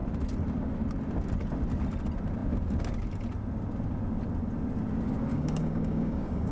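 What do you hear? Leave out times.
Road and engine noise heard inside a moving car: a steady low rumble with an engine hum, and a few faint ticks.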